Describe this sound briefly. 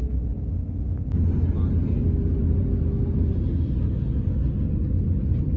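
Engine and road noise of a moving vehicle heard from inside it: a steady, loud low rumble with an engine hum.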